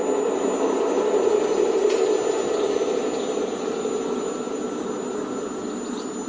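Experimental electro-acoustic drone: a dense, steady, engine-like noisy rumble with a thin high whistle held above it, slowly getting quieter.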